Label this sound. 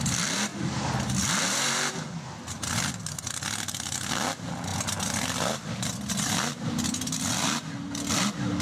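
truck engine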